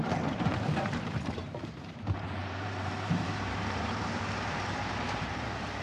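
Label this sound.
heavy machinery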